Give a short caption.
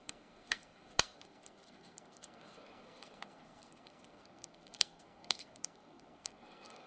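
Hard plastic phone case shell and spine being pressed and snapped onto an iPhone, giving scattered sharp plastic clicks over quiet finger handling.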